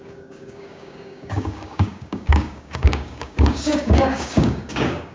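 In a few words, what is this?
footsteps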